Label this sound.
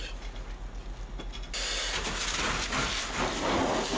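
fire hose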